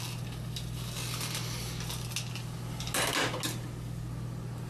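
A few sharp clicks and clinks from a lighter and candle being handled and set down on a lab bench, clustered a little past halfway, with one small tick before them. A steady low hum runs underneath.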